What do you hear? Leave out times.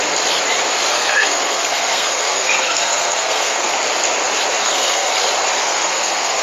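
A steady outdoor chorus of insects with birds calling over it in short chirps and slurred notes, ending in a quick run of about eight chirps.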